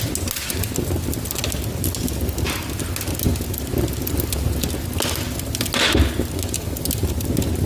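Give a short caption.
Wood fire burning in a glass-fronted fireplace insert, crackling with irregular sharp pops and snaps over a low steady rush of flame.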